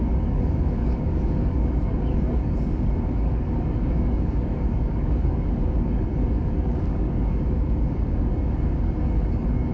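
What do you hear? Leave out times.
Steady airliner cabin noise on approach: engine and air-rush noise heard from inside the cabin, a deep, even rumble with a few faint steady hums.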